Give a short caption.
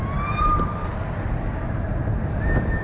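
Police sirens on sheriff's patrol vehicles, switching between a slow rising-and-falling wail and a fast warbling yelp, heard over steady wind and road noise.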